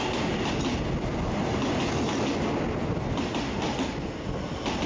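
Taiwan Railway EMU700 electric train rolling past close alongside the platform as it comes into the station: a steady rumble of wheels on rails with scattered clicks as the wheels cross the rail joints.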